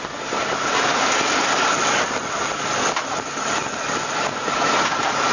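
Motorboat under way: a steady engine drone with a faint whine, mixed with the rush of wind and water.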